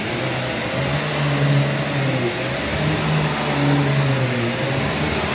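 Vax Commercial VCU-03C upright bagged vacuum cleaner running while being pushed back and forth over carpet: a steady suction rush with a low motor note that wavers and swells every second or so.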